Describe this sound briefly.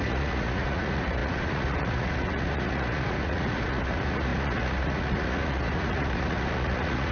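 Wind rush and the steady whine of an XK A700 RC plane's electric motor and propeller, picked up by a tiny camera riding on the plane in flight.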